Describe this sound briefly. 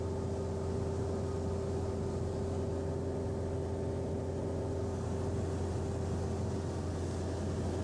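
Grumman single-engine light plane's piston engine and propeller droning steadily at cruise, heard inside the cabin. It is loud, with a deep hum and a tone whose pitch never changes.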